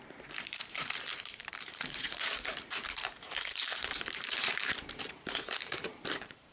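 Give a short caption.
Foil and plastic packaging of a Pokémon trading-card booster pack crinkling and tearing as it is opened by hand. The crinkling comes in bursts.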